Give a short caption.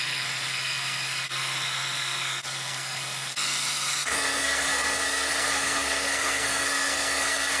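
Heat gun blowing hot air steadily onto a battery's BMS board, with a steady motor hum under the rush of air, heating the board's bimetallic switch to trip its over-temperature cutoff.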